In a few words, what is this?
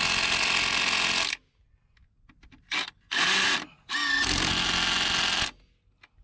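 impact driver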